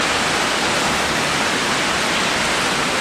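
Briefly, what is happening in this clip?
Steady rain, an even hiss with no pitch, with a few sharp ticks scattered through it.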